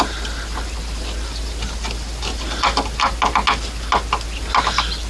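Flat screwdriver clicking against the metal end fitting and retaining clip of a car tailgate gas strut as it is pried off its ball mount. About eight sharp clicks in a quick run from about halfway in.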